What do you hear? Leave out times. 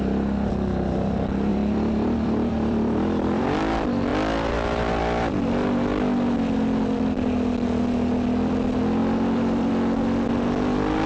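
ATV engine running steadily under way.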